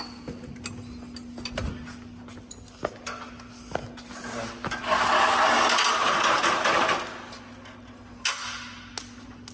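Metal hand-tool clicks and taps as a wrench works the nuts on a gyroplane's rotor-mast fittings. About four and a half seconds in there is a louder two-second burst of rapid clicking and rattling, then one more sharp click near the end.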